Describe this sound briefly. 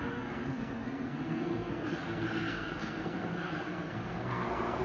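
BMW G80 M3's twin-turbo straight-six held at high revs while the car spins smoky donuts, its rear tires screeching on the pavement.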